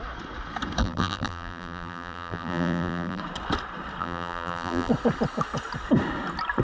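Underwater bubbles from a diver's breathing gear gurgling past the camera, with scattered clicks and knocks. A quick run of gurgles comes in the second half, the loudest about five and a half seconds in.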